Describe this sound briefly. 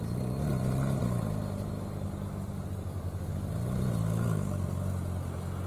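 Ferrari 458 Spider's flat-plane V8 idling at the kerb, with a few brief rises in engine speed.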